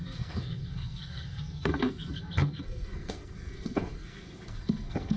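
Steel cooking pots and utensils knocking and clinking as they are handled and set down, a few separate knocks and then a quicker run of them near the end, over a steady low rumble.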